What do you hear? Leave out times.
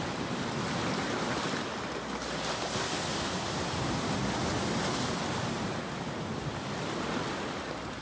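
Sea waves washing and breaking over shoreline rocks.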